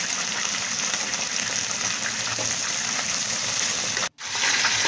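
Garlic-coated shrimp sizzling in hot oil in a frying pan as they are turned with a spatula: a steady sizzle with fine crackling, breaking off for a moment about four seconds in.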